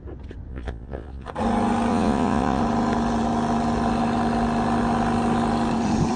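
A few clicks on a portable air compressor's control panel as it is set to 30 psi. About one and a half seconds in, its motor starts and runs steadily, pumping air into a hand-pump garden sprayer tank to pressurise it.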